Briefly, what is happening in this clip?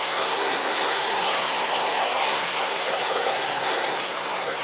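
Insects buzzing steadily in a high, finely pulsing drone.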